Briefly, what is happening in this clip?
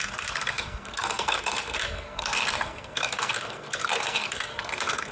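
Plastic marbles rolling and clattering down plastic building-block marble run chutes, funnels and spiral lifts: a constant stream of rapid clicks and rattles. The battery-powered spiral lift towers run with a low steady hum beneath.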